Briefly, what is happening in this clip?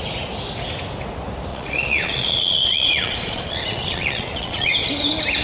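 Eurasian three-toed woodpecker nestlings begging from inside the nest hole.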